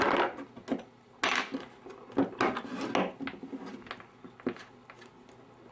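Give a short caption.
Pliers clicking and knocking against a plastic EC3 connector housing and the work surface as the connector's pins are pressed home. Scattered single taps.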